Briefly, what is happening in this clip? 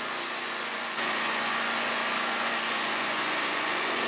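Stick welding with a 1/8-inch rod.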